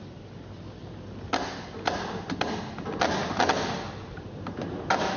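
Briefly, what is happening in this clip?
Ariston LS 603 dishwasher's programme selector knob being turned by hand, its mechanical timer clicking through the settings: about eight sharp clicks at uneven intervals, each fading briefly.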